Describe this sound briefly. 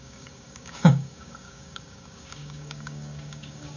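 Computer keyboard typing: light, scattered key clicks.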